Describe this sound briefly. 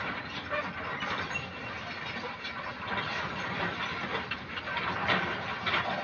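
Komatsu crawler excavator at work: its diesel engine running, with the squealing and clanking of its steel tracks and undercarriage throughout.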